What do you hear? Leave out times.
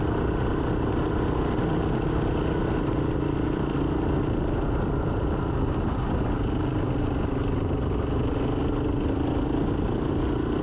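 Motorcycle engine running steadily while riding, with road noise and no marked changes in speed.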